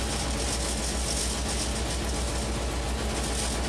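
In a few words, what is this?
diesel locomotive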